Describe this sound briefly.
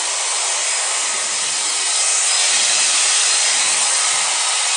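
Dyson Airwrap styler with its round hot-brush attachment blowing air through hair: a steady rush of air with a thin high-pitched motor whine over it.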